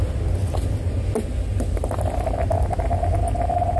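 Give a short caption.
A stone thrown onto thin river ice.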